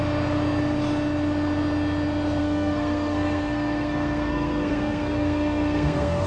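Concrete pipe making machine running: a steady mechanical drone with a humming tone that stops about six and a half seconds in, leaving the lower machine rumble.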